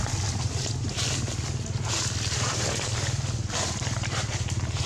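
Dry leaf litter rustling in short bursts, about four times, over a steady low rumble.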